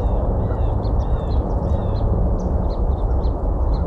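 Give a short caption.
A flock of birds calling: many short chirps and chatter, close together and continuous, over a steady low background rush.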